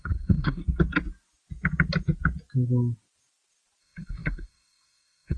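Typing on a computer keyboard: runs of quick key clicks with short pauses between words, and a brief low hum about halfway through.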